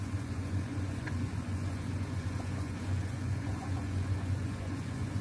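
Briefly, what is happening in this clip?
Blended chili paste frying in a wok with shallots and garlic, a steady sizzle with a few light ticks from a wooden spatula stirring it, over a steady low hum.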